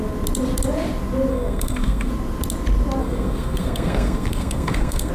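Computer mouse and keyboard clicks, irregular and often in quick pairs, about one to two a second.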